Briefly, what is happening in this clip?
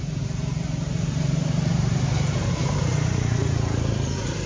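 A motor vehicle passing.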